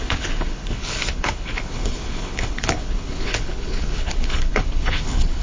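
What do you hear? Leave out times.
Oil pastel sticks being picked out of their box and handled: scattered light clicks and taps of the sticks against each other and the tray.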